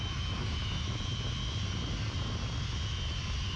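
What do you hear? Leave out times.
Zipline trolley's pulley wheels running fast along the steel cable with a wavering whine, over heavy wind rumble on the microphone.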